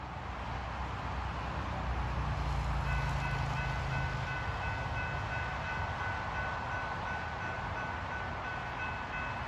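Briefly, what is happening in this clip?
Railroad crossing bell ringing steadily while an approaching passenger train sounds its horn.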